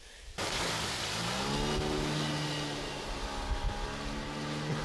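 Outboard motor on a small inflatable boat pulling away at speed: its pitch rises for about a second as it gathers speed, then it runs steady at high revs.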